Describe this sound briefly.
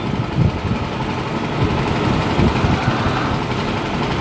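Tortoise shells knocking together in a rapid, uneven run of clacks during mating, with a couple of short breaks.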